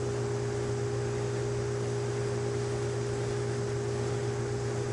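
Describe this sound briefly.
Steady hum in several fixed pitches over a faint hiss: background room tone.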